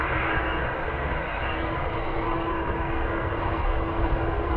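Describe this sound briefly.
Boeing 787 Dreamliner's jet engines at climb power just after take-off.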